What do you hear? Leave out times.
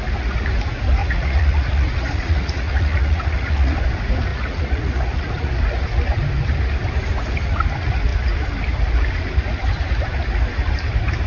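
Shallow river water running and rippling over stones in a steady babble, with a constant low rumble beneath it.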